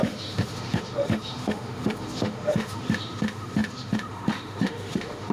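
Wooden pestle pounding chili and garlic in a wooden mortar: a steady run of dull knocks, about three strokes a second.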